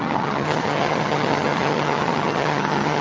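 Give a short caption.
Steady background noise with no distinct events, of the kind heard from road traffic.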